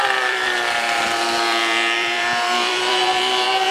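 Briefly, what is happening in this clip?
Ridgid benchtop thickness planer: after a click, the motor starts with a quickly rising whine and settles into a steady high whine.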